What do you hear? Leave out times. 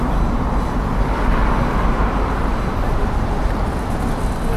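City street background: a steady rumble of traffic.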